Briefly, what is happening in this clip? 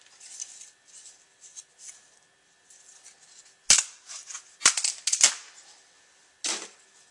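Hard plastic parts of a 3D print cracking and snapping as they are worked by hand.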